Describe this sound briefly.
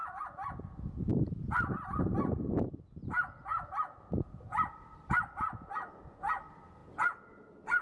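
Dog barking over and over, in runs of quick barks with short pauses between them.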